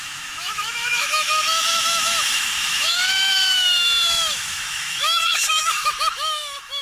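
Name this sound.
wind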